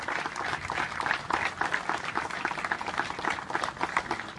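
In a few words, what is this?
applause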